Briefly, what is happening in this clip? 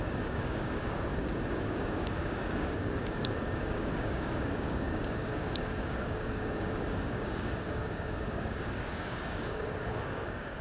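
Hot air rework gun blowing steadily on a phenolic resin-bonded PCB close to the microphone: a continuous rush of air with a faint fan whine.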